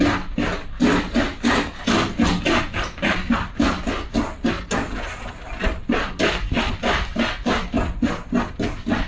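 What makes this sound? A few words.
potato chips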